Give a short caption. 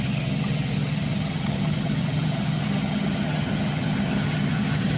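Craftsman DGT6000 garden tractor's engine running steadily as the tractor drives across a lawn.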